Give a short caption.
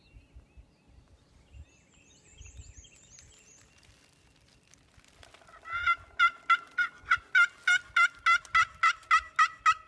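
Wooden turkey box call worked by hand, sending out rapid, evenly spaced yelps imitating a hen turkey to draw a gobbler.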